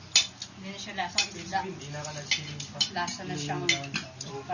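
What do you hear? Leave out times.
Spoons and forks clinking and scraping on plates as several people eat, in irregular clinks.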